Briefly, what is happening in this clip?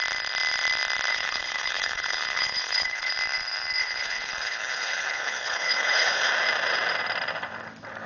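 A steel ball spinning round inside a glass bowl, driven by the rotating field of a pulse-driven toroidal coil: a steady whirring rattle with a high ringing note.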